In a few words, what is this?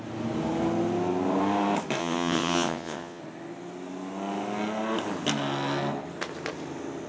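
car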